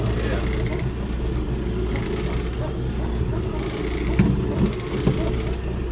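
Engine of a John Deere utility vehicle running steadily as it drives along, with a few short knocks and rattles about four seconds in.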